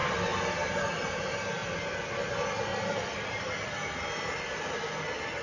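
A power tool running steadily, giving a loud, even grinding hiss.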